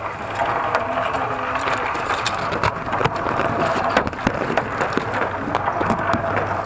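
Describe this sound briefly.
Grapevine leaves and twigs rustling and crackling as bunches of grapes are picked by hand, with scattered clicks and scrapes of handling.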